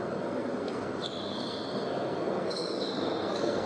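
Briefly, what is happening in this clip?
Steady noise of an indoor sports hall.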